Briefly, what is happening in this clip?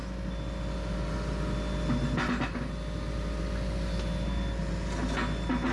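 Yanmar mini excavator's diesel engine running steadily as the boom, bucket and thumb are worked, with a high beep repeating at an even pace. Several sharp metal clanks come through.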